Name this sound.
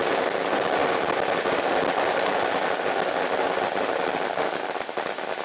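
fireworks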